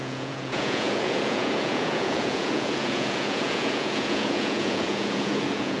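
Steady outdoor rushing noise of wind and waves, with a low steady hum beneath; it becomes suddenly louder about half a second in.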